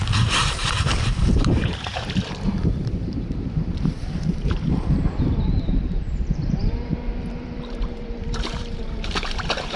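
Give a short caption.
Rustling of bankside grass, camera handling noise and water splashing from a hooked fish being played at the bank.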